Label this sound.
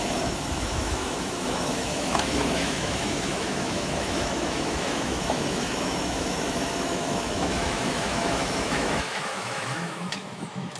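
vacuum cleaner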